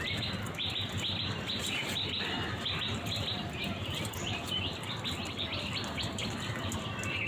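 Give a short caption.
A flock of house crows feeding: wing flaps, scuffling and many short taps and clicks, with a few short bird chirps and calls now and then.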